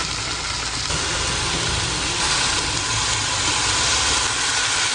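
Chicken breast frying in oil in a pan: a steady sizzling hiss.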